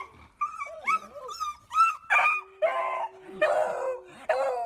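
Beagle howling and crying in excitement at greeting its owner: a quick string of short, high, wavering yelps, with a few louder, rougher howls in the middle.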